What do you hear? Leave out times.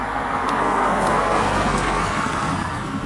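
A car driving past.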